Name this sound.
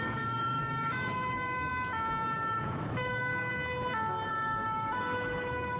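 siren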